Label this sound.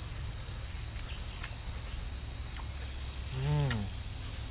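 insects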